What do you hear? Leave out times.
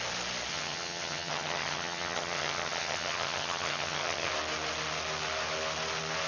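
Ilyushin Il-14's Shvetsov ASh-82T fourteen-cylinder radial piston engine running with its propeller turning, the engine note creeping slowly up in pitch.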